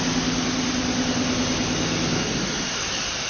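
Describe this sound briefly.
Steady loud hiss of steam and factory machinery at a polystyrene foam plant.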